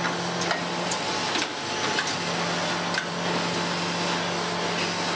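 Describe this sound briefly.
Automated screwdriving line running.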